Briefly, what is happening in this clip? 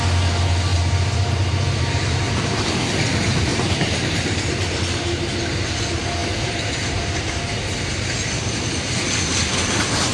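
Freight train passing close by.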